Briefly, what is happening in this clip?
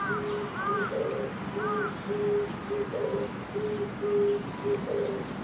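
Birds calling: a long, even run of short, low hoot-like notes.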